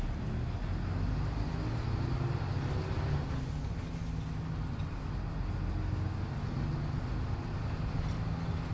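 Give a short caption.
1996 Hino Blue Ribbon city bus's rear-mounted diesel engine running under load, heard from inside the cabin along with road noise. The engine note climbs and drops back several times as the bus accelerates through its gears.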